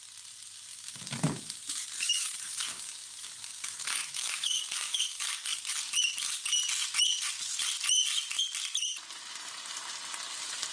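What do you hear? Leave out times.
A rice stir-fry sizzling in a non-stick frying pan while a wooden spatula stirs and scrapes through it, with small clicks and knocks against the pan.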